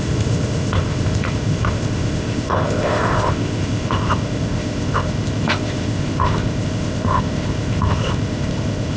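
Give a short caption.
Bacon-wrapped enoki mushrooms frying on a round grill plate.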